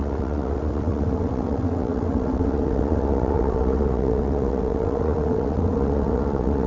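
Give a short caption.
Two DF4B diesel-electric locomotives (V16 diesel engines) working hard uphill with a freight train, heard from afar.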